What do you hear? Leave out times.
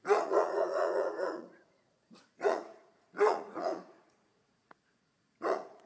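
Dogs barking in loud separate barks at uneven intervals.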